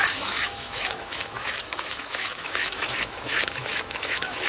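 A metal spatula stirring rice flour into milk in a metal wok, scraping and ticking against the pan in quick, irregular strokes. The mix is being stirred without a break to keep lumps from forming.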